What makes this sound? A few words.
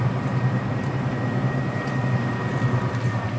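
crane engine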